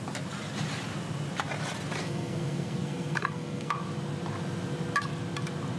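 Scattered light clinks and scrapes of steel utensils against a wide metal pan as thick chili masala paste is worked in ghee, over a steady low kitchen hum.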